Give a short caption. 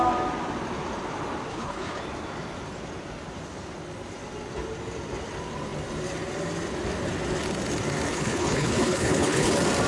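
Keihan Ishiyama-Sakamoto Line two-car electric train approaching and running past close by.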